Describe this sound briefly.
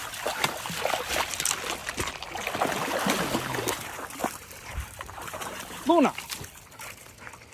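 Water sloshing and splashing as a hooked fish thrashes at the surface near the bank.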